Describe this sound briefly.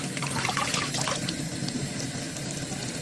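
Kitchen tap running a thin steady stream into a water-filled bowl in a stainless steel sink, with scattered small clicks and splashes throughout.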